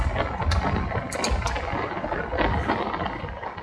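Steady low rumble of road and wind noise inside a moving car, with a few short clicks.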